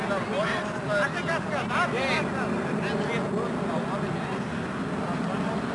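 Indistinct chatter of several people talking at once, with no clear words, over a steady low rumble.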